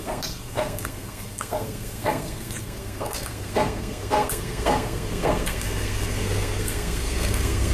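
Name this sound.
chewing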